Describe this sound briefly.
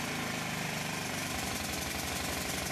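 John Deere L110 riding mower's Kohler Command 17.5 engine running very poorly, with an uneven low pulse, after starting on carb cleaner with the choke on. The mechanic suspects stale, water-laden fuel.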